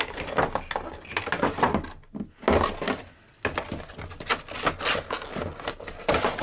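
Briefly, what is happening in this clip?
Funko Pop box being handled and opened: cardboard and plastic packaging rustling and crinkling, with irregular clicks and knocks.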